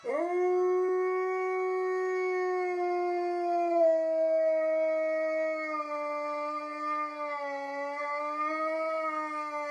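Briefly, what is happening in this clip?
A large husky-type dog howling along with a siren.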